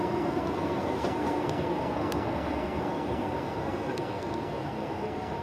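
Steady rumble and hum inside a Hungarian CAF-type sleeping-car compartment, with a thin steady tone and a few faint light clicks.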